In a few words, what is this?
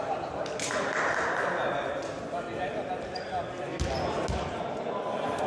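volleyball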